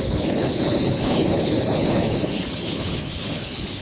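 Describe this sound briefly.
Rushing hiss of rows of matchsticks flaring and burning in a chain reaction.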